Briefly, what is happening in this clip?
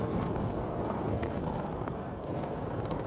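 Vespa GTS 250 i.e.'s single-cylinder four-stroke engine and wind rush while riding, heard from a scooter-mounted camera.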